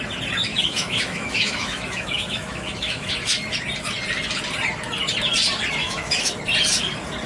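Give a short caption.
Budgerigars chattering.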